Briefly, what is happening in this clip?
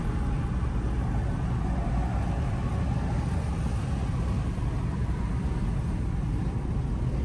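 A car on the move, its steady road and engine noise a dense rumble strongest in the low end.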